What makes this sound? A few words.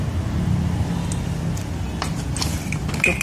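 metal parts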